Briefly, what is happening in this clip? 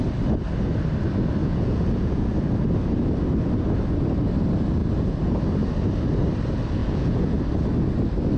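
Steady low rumble of a car driving: road and wind noise.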